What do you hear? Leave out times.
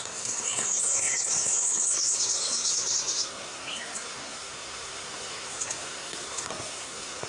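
Small birds calling outdoors.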